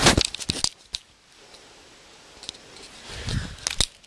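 Handling noise from the camera being covered and moved: a cluster of clicks and rustles in the first second, then near quiet, then another rustle and a sharp click near the end.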